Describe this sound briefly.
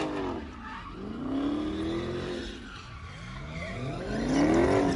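A car doing donuts on asphalt.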